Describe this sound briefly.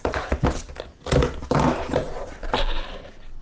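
Plastic shrink wrap crinkling and tearing as a sealed trading-card box is unwrapped, with knocks from the box and its lid being handled on the table. The crackles and knocks come irregularly.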